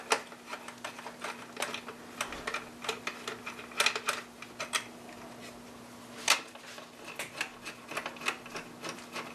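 Ratcheting wrench clicking in short irregular runs, with metal taps and clinks, as the 10 mm bolts holding the fuel rail are loosened.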